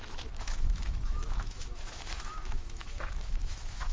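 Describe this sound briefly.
Wind buffeting the camera microphone: a loud low rumble that swells and drops in gusts.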